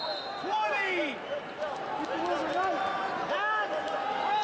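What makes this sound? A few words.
crowd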